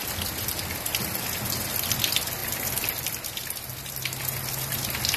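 Steady heavy rain falling, with many individual drops ticking sharply close by. A brief low hum comes in about three and a half seconds in.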